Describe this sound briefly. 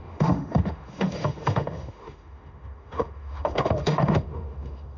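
Irregular knocks, clatter and rubbing of objects being handled and moved about in a small, cluttered shed, mixed with handling noise from the phone.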